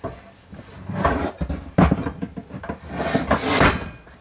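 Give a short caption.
The sheet-metal case of a Berges Compact 4 kW inverter being handled and turned over on a wooden workbench. A few light clicks come first.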